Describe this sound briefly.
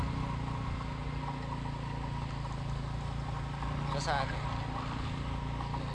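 Motorcycle engine running steadily while riding, with wind and tyre noise on a wet road.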